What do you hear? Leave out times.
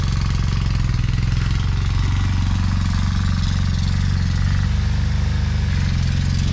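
Mini rotavator's small engine running steadily.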